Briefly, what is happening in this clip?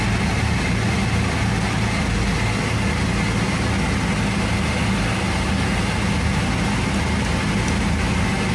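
Steady low rumble of cabin noise inside a Boeing 777-300ER airliner, with an even hiss above it and no change throughout.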